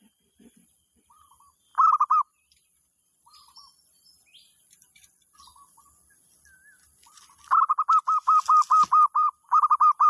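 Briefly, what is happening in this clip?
Zebra dove (perkutut) cooing.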